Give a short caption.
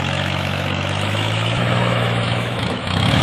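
A tractor engine running steadily at a low, even pitch.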